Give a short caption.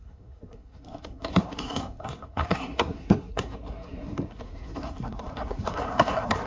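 Irregular small clicks and taps as a brass bulkhead fitting, lock washer and nut are handled and fitted by hand into the plastic cover of a Predator 2000 inverter generator.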